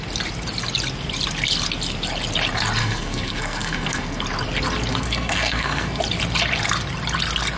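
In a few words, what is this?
pouring coolant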